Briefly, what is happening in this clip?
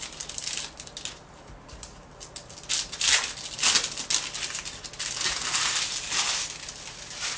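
Foil wrappers of Select basketball trading-card packs crinkling and tearing in irregular bursts as gloved hands rip the packs open.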